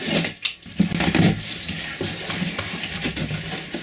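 A box cutter slitting the packing tape on a large cardboard box, then the cardboard flaps being pulled open and handled, with ongoing rustling and scraping of cardboard. One loud sharp sound about one and a half seconds in.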